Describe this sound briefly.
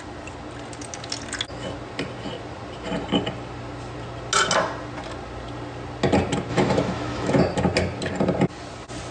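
Small metal plumbing fittings and nuts clinking and rattling in a bowl as a hand sorts through them, in several short bursts of jingling clicks.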